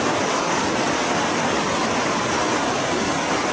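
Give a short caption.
River water rushing over rocks in a shallow rapid: a steady, unbroken rush.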